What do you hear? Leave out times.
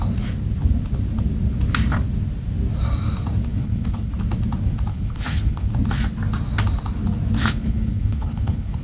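Ballpoint pen writing on squared paper: faint, irregular taps and short scratching strokes over a low steady hum.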